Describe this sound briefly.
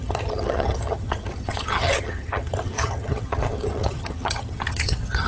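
Close-miked chewing and biting of chicken curry and grilled skewered vegetables. Many quick, irregular wet and crunchy mouth clicks go on without a break.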